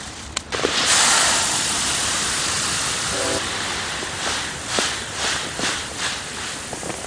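Millet seed poured from a paper sack into the plastic hopper of a Scotts push broadcast spreader: a steady rush of falling grain that starts about half a second in and cuts off near the end. At the very start there is a short trickle of seed dropped from the hands.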